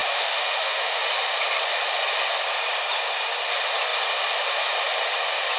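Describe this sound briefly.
Steady hiss of air from a bench fume extractor.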